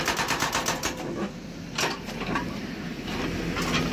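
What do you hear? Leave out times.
Hydraulic breaker on a JCB 3DX backhoe loader hammering concrete in three bursts of rapid, evenly spaced blows, with the machine's diesel engine running steadily in the pauses between them.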